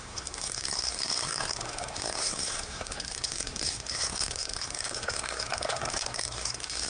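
Small fishing reel being wound to bring in a hooked fish: a rapid mechanical ticking whirr that stops suddenly shortly before the end.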